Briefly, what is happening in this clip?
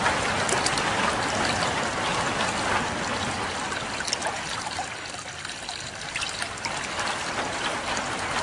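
Gentle rain falling steadily, with a trickle of running water.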